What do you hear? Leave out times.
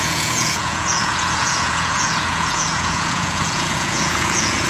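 A motor vehicle passing close by.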